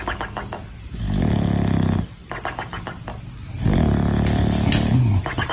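Bulldog snoring: two long snores of a second or more each, with shorter noisy breaths between them.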